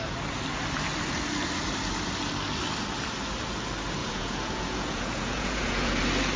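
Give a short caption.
Street traffic.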